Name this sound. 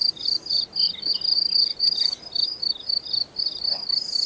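cricket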